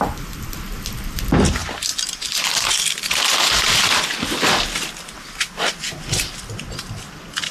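Dry crinkling and tearing with small clicks, from hands peeling the skin off a vegetable; the crinkling is densest for about two seconds near the middle. Before it, a low rumble and one dull thump about one and a half seconds in.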